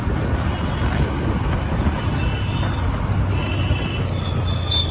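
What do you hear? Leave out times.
City traffic heard from a moving two-wheeler: a steady low rumble of the ride and road.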